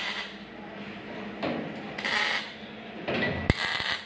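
Stick arc welding on a steel almirah frame: about three short bursts of crackling, sputtering arc hiss, each a second or so long, with a couple of sharp metal knocks near the end.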